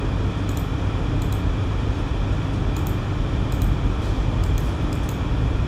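Light clicks, scattered and irregular, over a steady low background hum.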